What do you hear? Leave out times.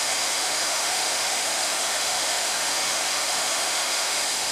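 Handheld hair dryer running on its low-heat setting: a steady blowing hiss with a faint high whine.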